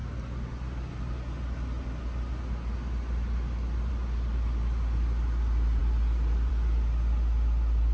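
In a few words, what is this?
car engine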